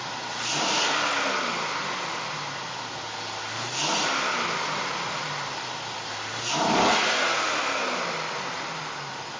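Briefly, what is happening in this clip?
1998 Corvette's LS1 5.7-litre V8 being revved again and again.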